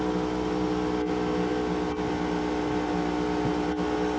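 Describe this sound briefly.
Small engine running steadily, a low droning hum with an even note.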